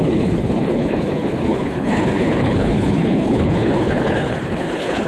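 Ocean surf breaking and washing up the beach close to the microphone, with wind rumbling on the microphone.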